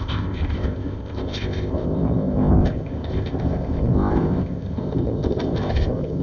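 Wind buffeting the microphone of a bicycle-mounted action camera while riding, a low rumble that swells a few times. A few sharp clicks and rattles from the bicycle come through, one just at the start and others around three and six seconds in.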